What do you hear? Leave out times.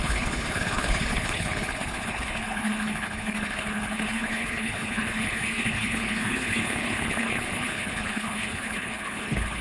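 Racing kart engine running at low revs as the kart rolls in.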